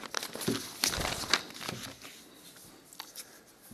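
Irregular paper rustling and crinkling with small clicks and knocks, close to a microphone, busiest in the first half.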